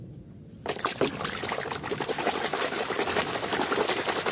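Muddy water splashing and sloshing in a plastic basin as a hand scrubs a plastic toy tanker truck in it. It starts about a second in and goes on as a dense run of small splashes.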